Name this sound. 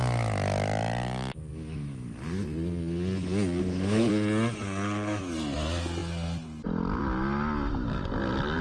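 dirt bike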